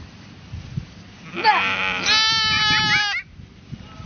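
One loud, high-pitched, drawn-out cry lasting nearly two seconds, starting harsh and then held on a steady pitch with a slight waver.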